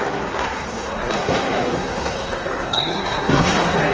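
Many voices chattering and echoing in a large gymnasium, with a few sharp clicks of a table tennis ball on bat and table.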